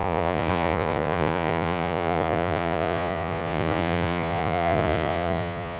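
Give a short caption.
Škoda RegioPanter class 550 electric multiple unit passing close at speed.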